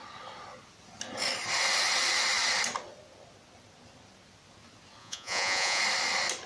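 Heavy vaping breaths through a SMOK TFV4 sub-ohm tank run at about 160 watts with its airflow fully open: two long breathy rushes of air, about one and a half and five and a half seconds in, as a deep drag is taken and a thick cloud of vapour is blown out. Each breath cuts off sharply.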